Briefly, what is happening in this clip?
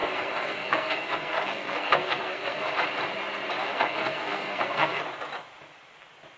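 Front-loading washing machine turning its drum during the wash: a steady motor hum with water sloshing and the wet load tumbling in irregular clicks and splashes.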